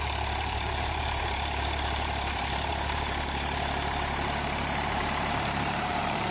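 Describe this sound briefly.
Eicher 548 tractor's three-cylinder diesel engine running steadily under load while it drives a rotavator, whose blades churn through dry soil.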